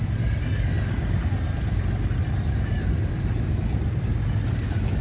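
Steady low rumble of motorboat engines running on open water, mixed with wind buffeting the microphone.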